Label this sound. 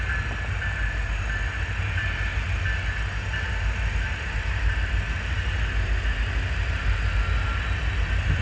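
train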